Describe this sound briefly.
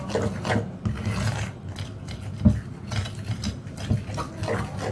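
A utensil stirring and scraping thick Oreo chocolate cake batter around a glass bowl in quick, irregular strokes.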